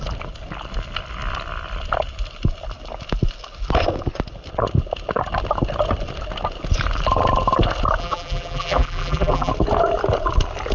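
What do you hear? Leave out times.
Water gurgling and sloshing.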